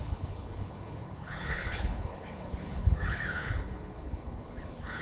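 Crow cawing: four caws, one roughly every two seconds.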